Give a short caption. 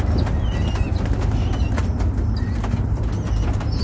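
Pigeons flapping their wings inside a wire-mesh loft, with many short wing claps and a scattering of short high chirps.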